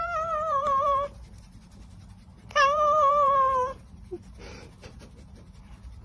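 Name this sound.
cat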